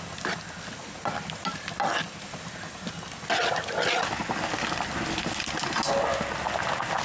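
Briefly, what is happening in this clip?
A spatula stirring a wet mix of chopped chili and shallot in a metal skillet, scraping the pan and knocking against it at irregular moments.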